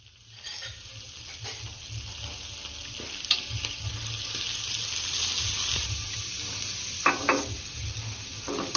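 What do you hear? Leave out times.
A metal ladle scooping vegetable soup with fish balls from an aluminium pot and serving it into a bowl, clinking sharply against pot and bowl many times over a steady hiss.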